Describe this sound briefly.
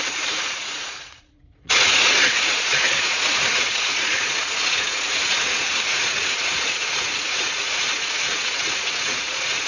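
Handheld electric mixer with a wire whisk running steadily, beating egg yolks and sugar into a pale, fluffy cream.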